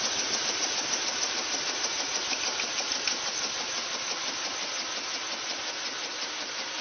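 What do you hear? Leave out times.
Small gas turbine engine, a Harrier jet's starter/APU design, running with a high whine over a rushing exhaust noise. The whine fades and the whole sound drops steadily as the turbine winds down, with a couple of faint ticks along the way.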